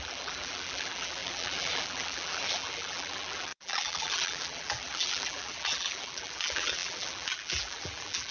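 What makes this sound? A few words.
shovel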